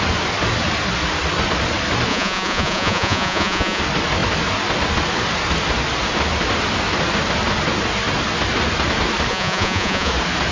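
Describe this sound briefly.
Rain falling steadily: an even hiss that holds at one level throughout, with no single drops or other sounds standing out.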